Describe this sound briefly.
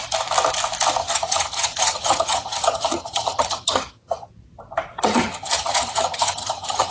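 Small screwdriver turning the screws of a pluggable terminal block to clamp wires in place: two long runs of rapid small clicks.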